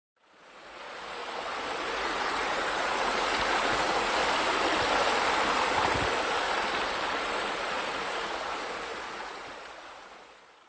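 Running water, a steady splashing rush like a small waterfall pouring into a pool. It fades in about half a second in and fades out near the end.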